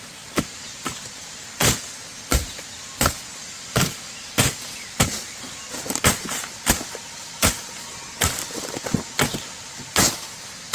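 A hand tool chopping repeatedly into brush and earth: sharp strokes about one every two-thirds of a second, some much louder than others.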